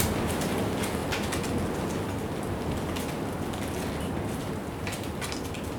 Ackworth, West Yorkshire, UK - Hiding from the wind
Sheltering from the wind in a storage container, you can hear the wind hitting against the side of the container, strips of plastic whipping around in the wind, and sometimes the sound of dry grass.
(Zoom H4n)
15 January, 14:42